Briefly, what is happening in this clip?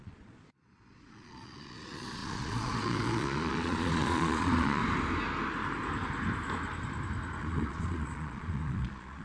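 Road traffic.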